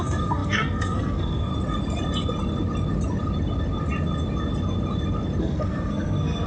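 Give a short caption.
Steady jet airliner cabin noise from a window seat during the landing approach: an even rumble of engine and airflow with a steady whine over it.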